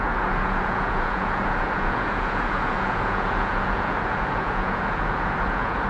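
Steady rush of tyre and road noise inside a car's cabin while driving at speed through a motorway tunnel, even and unchanging throughout.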